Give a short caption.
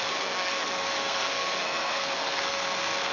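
Electric RC model airplane's motor and propeller running steadily in flight, a constant whine under heavy wind rush on the plane-mounted camera's microphone.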